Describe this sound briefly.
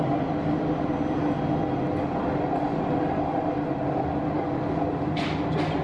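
Commercial planetary dough mixer running with a steady mechanical hum as it works stiff biscuit dough.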